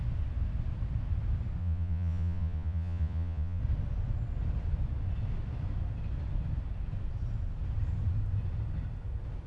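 Freight train cars rolling past close by: a steady low rumble of steel wheels on the rails, with a few faint high squeaks.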